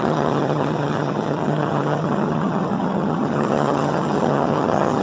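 Motorboat under way at sea: a steady rush of wind, water and engine noise, with a short low hum that rises slightly about two seconds in and lasts about a second.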